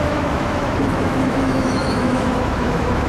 rence people mover station, downtown detroit
MI, USA